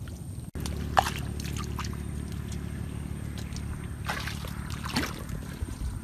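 Barefoot footsteps squelching in wet mud, a few short wet squelches over a steady low rumble.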